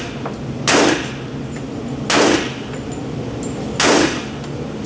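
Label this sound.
rifle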